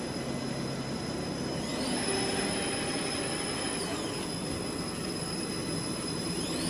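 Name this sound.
paper sheeting machine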